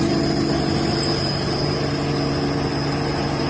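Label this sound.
bus engine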